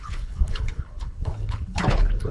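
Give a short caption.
Sea water slapping and sloshing against the hull of a drifting boat, with an uneven low rumble that swells and fades and scattered small knocks.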